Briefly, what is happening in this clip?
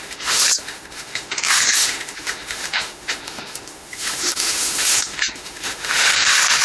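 Masking tape being peeled off a painted wheel rim and crumpled, with a paper towel rubbed over the rim.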